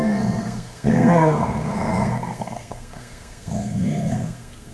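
Wheaten terrier vocalizing angrily in long growly complaints that bend in pitch, several in a row with short gaps between them; the loudest starts about a second in.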